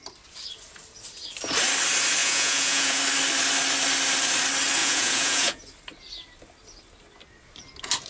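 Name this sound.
power drill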